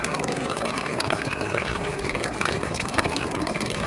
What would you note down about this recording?
Water running over a small ledge into a rock pool ... under Whitby East Cliffs ... open lavalier mics on mini tripod ... bird calls ... herring gull ...